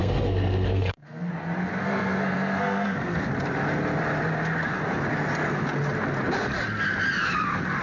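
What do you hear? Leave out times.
Racing car engines heard from inside the cockpit, across cut clips.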